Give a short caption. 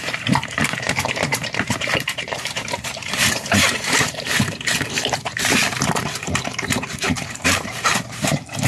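A dog eating a wet mash of meat, rice and vegetables from a plastic tub: a dense, irregular run of wet lapping, slurping and chewing noises.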